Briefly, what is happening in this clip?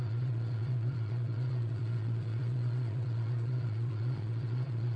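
Logan 6560 metal lathe running steadily with a low, even hum.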